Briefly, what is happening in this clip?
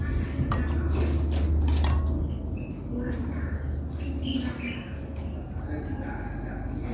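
A metal ladle clinking against porcelain bowls as blood is ladled out into small bowls, with scattered sharp clinks over a steady low hum.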